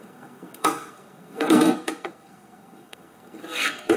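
Plastic motorcycle gas tank fairing cover being handled and turned over on a wooden table: sharp knocks of the plastic about a second in, a cluster of knocks near two seconds and one more near the end, with rubbing and scraping between.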